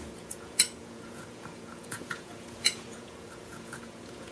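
A knife scoring deep cuts into a raw whole chicken in a glass baking dish: a handful of short, sharp clicks and taps, the two loudest about a second in and near three seconds, over a faint steady hum.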